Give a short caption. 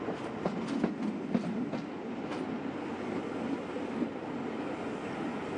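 Passenger train hauled by two Class 67 diesel locomotives, heard from a coach window as it runs round a curve.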